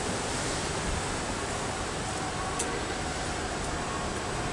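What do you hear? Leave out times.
Wind blowing across the camera's microphone: a steady rushing hiss.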